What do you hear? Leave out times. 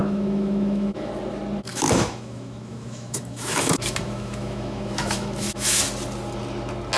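Water running into a toilet tank through its float-cup fill valve, with a steady hum.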